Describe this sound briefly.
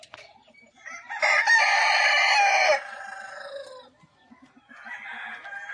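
Roosters crowing.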